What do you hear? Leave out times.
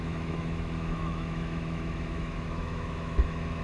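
Light airplane's piston engine and propeller droning steadily, heard inside the cabin, with a few brief knocks.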